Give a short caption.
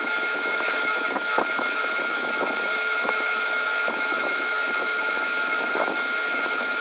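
A small motor running with a steady high whine over a hiss, with a few light clicks and taps.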